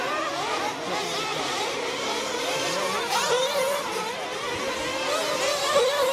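Several 1/8-scale radio-controlled truggies racing, their small engines whining together. The pitch keeps rising and falling as the trucks accelerate and slow through the track.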